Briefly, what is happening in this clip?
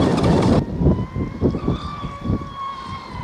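Electric motor of a Traxxas Spartan RC speed boat whining at a steady high pitch at full throttle over rushing water and spray.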